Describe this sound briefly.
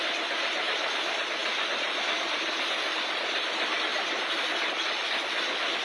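Steady, loud engine noise from the boat, mixed with wind and sea noise.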